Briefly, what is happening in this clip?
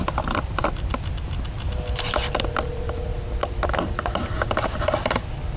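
Handling noise from a handheld phone camera.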